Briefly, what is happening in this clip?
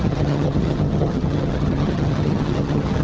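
A car driving in heavy rain: a loud, steady rush of wet-road tyre noise, wind and engine.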